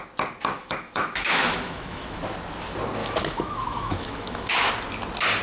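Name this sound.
cleaver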